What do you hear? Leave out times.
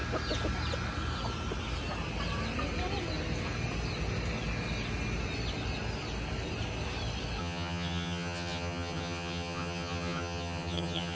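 A flock of free-range chickens clucking softly and chirping as they forage.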